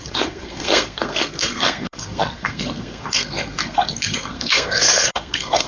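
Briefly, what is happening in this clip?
Close-up chewing of a mouthful of fried rice and chicken curry eaten by hand: soft wet chewing with many short, sharp clicks.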